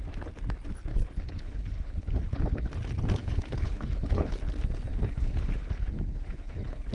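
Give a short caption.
Mountain bike riding downhill over rock and dirt singletrack, with frequent sharp knocks and rattles as it bounces over rocks. A constant low rumble of wind buffeting the bike-mounted camera's microphone runs under it.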